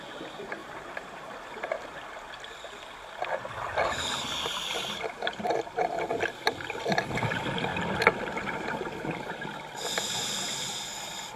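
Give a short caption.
Underwater sound of scuba diving.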